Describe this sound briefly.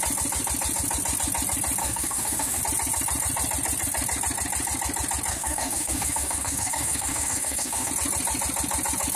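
Walking tractor's engine running steadily, with an even, rapid beat of firing strokes.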